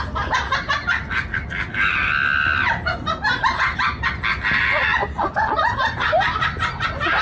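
Rubber chicken squeak toy squealing over and over as a dog bites and chomps on it, with a couple of longer drawn-out squeals in the first half.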